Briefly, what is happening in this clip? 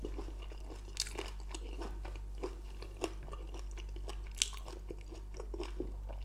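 Close-up chewing and crunching of spicy papaya salad and raw leafy greens, many small irregular crunches and wet mouth clicks.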